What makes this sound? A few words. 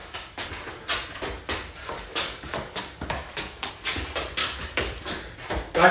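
soccer ball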